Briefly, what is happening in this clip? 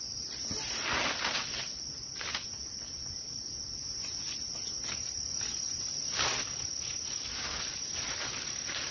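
Forest insects keeping up a steady high-pitched drone.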